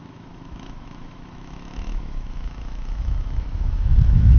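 Motor scooter pulling away and picking up speed: its engine runs quietly at first, then a deep wind rumble on the camera microphone builds from about one and a half seconds in and becomes loud near the end.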